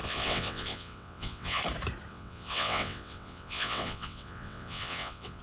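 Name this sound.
trading cards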